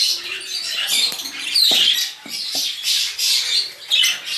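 Budgerigar chicks giving repeated high, raspy begging squawks while being handled, with a few light knocks from the cardboard nest box.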